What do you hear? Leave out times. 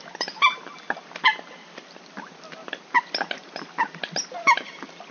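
Eurasian coots giving fight calls: a rapid, irregular series of short, sharp notes.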